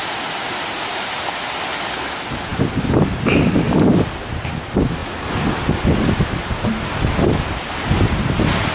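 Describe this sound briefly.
Sea surf washing against rocks.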